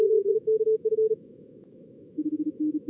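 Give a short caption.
High-speed Morse code (CW) from SkookumLogger's simulated contest practice mode, keyed at about 45 words per minute. Short runs of on-off tones at a few different pitches, from the two radios and the simulated callers, alternate with gaps over a narrow band of receiver hiss.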